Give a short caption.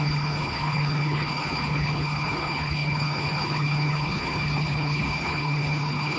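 Cabin noise of a Tupolev Tu-134B-3 airliner in flight: the steady roar and whine of its two rear-mounted Soloviev D-30 turbofan engines.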